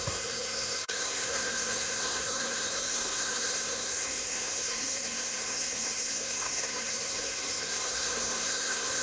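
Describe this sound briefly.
A 6-quart, 575-watt stand mixer running steadily, its motor whining with several steady tones as the dough hook kneads bread dough.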